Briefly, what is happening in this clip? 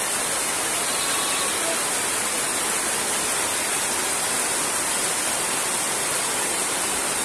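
Heavy rain falling steadily on corrugated metal roofs and wet ground, a dense, even hiss with water running off the eaves.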